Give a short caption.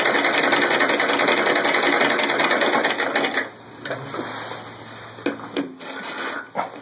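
Antique Howe Model B treadle sewing machine stitching.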